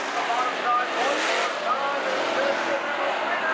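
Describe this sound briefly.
Pack of dirt-track modified race cars running laps together, their engines rising and falling in pitch as they go through the turns and down the straights. The engine sound goes on without a break.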